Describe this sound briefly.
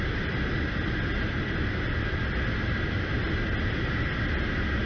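Military transport aircraft's engines running, with wind rushing past the open rear cargo ramp, heard from inside the cargo hold: a loud, steady noise with a high whine held over it.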